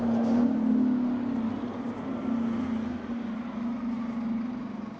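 A motor vehicle's engine running steadily: a low hum that grows louder in the first second, then eases gradually.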